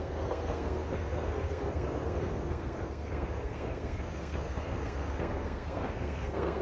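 Steady rush of wind over the microphone with engine and road rumble underneath, from riding a 70cc motorcycle at speed.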